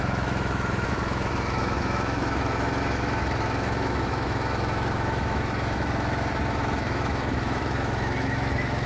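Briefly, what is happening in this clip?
Engine of a walk-behind two-wheel tractor (power tiller) running steadily as the machine is walked along.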